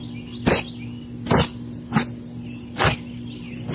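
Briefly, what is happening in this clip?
Hammer strikes.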